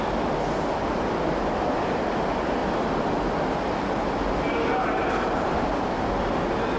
Standing outside the Metal Shop